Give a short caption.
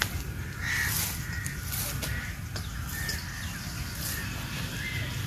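Crows cawing a few times over a steady low rumble, with scattered faint clicks.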